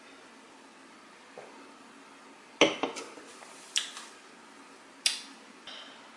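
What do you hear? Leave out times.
A woman drinking beer from a can, with small gulping clicks as she swallows.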